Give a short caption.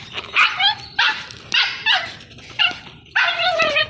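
Chihuahua play-barking at a basketball.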